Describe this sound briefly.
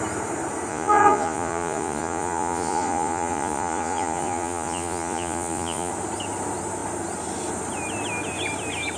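Steady rumble of a passenger train hauled by an EMD WDP4 diesel-electric locomotive as it draws away.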